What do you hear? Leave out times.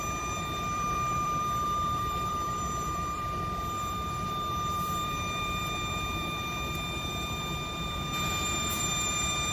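A vehicle's parking-sensor warning sounding one continuous high beep while reversing close to an obstacle.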